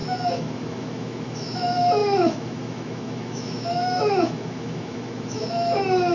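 A dog whining after its first heartworm treatment: four drawn-out cries about two seconds apart, each sliding down in pitch.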